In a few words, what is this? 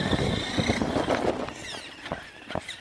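RC car motor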